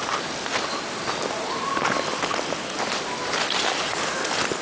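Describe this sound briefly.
Footsteps of a person walking through forest.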